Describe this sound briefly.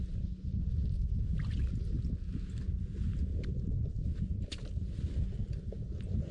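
Wind buffeting the microphone: a steady low rumble, with a few faint sharp clicks in between.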